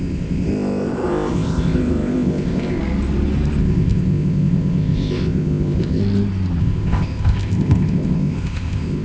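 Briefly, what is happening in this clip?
Toyota Celica ST205's turbocharged 3S-GTE inline-four, heard from inside the cabin, pulling away and accelerating through the gears: the engine note climbs, drops back at each shift and climbs again several times. The exhaust has just been repaired.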